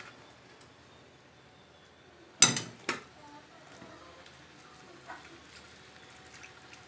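Two sharp metal clinks about half a second apart, a spoon knocking against a stainless steel bowl, with a fainter clink a couple of seconds later.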